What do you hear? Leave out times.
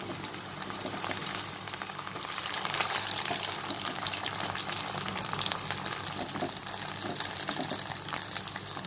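Sliced onions sizzling in hot mustard oil in a wok, just after going in to fry: a steady sizzle full of small crackles and pops.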